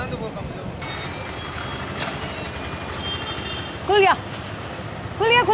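Steady traffic and forecourt background noise, with two short voice calls cutting in, one about three and a half seconds in and one near the end.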